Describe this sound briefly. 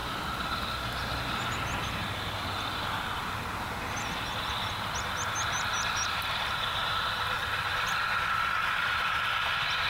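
Narrow gauge steam locomotive working a train, heard from a distance and growing steadily louder as it approaches.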